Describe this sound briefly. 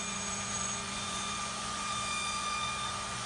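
SMT4X4-3500 four-spindle CNC mortise-and-tenon milling machine running, a spindle's disc cutter milling a wooden board. A steady hum underneath, with high whining tones that come and go several times.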